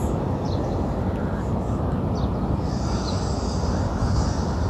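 Steady low outdoor background noise with a few faint, short, high bird calls.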